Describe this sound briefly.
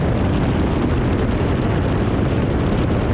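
Aeroprakt A22 LS light aircraft in cruise: steady, loud engine drone mixed with rushing wind, heard from a camera mounted outside the airframe with wind buffeting the microphone.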